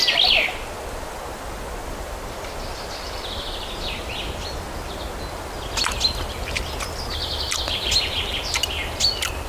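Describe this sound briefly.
Wild animal calls in forest ambience.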